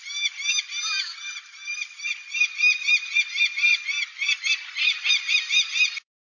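Female peregrine falcon giving a rapid run of repeated calls, about four a second, each note rising and falling; this is her call begging the male for food. The calls grow louder about halfway through and stop abruptly near the end.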